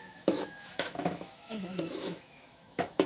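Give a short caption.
Kitchen knife chopping small tomatoes on a plastic cutting board: irregular knocks of the blade striking the board.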